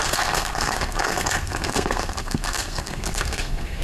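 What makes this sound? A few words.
foil wrapper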